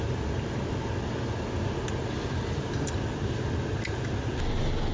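Car idling, heard from inside the cabin: a steady low rumble with three faint clicks about a second apart. It gets louder near the end.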